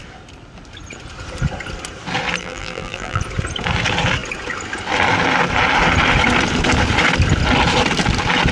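Norco Range mountain bike descending a dirt and rock singletrack: rushing tyre and air noise with rattles and knocks from the bike, building up about four and a half seconds in as speed picks up.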